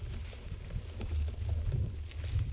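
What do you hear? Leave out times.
Mountain bike riding over a dirt singletrack covered in dry leaves. A steady low rumble of tyre and rushing-air noise on the bike-mounted camera, with frequent crackles and rattles from knobby tyres over leaves and twigs and the bike's parts shaking.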